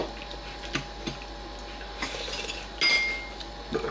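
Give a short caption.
Metal forks and spoons clinking and scraping against plates and bowls during a meal: irregular sharp clinks, a few louder ones standing out, over a faint steady hum.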